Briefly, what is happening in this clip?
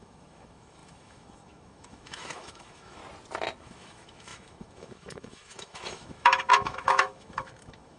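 Ratchet clicking on an oil pan drain plug as it is loosened.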